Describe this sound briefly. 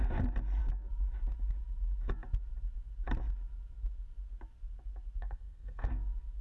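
Steady low rumble of wind buffeting an action camera's microphone, broken by many sharp knocks and rattles from the camera pole being handled and swung.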